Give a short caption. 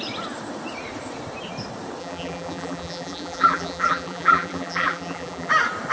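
Crows cawing in four bouts of quick repeated caws, with fainter high-pitched bird chirps and a steady outdoor background hiss between the bouts.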